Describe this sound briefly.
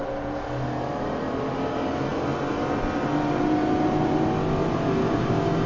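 Twin Yamaha XTO 425 hp V8 four-stroke outboards accelerating hard from low speed.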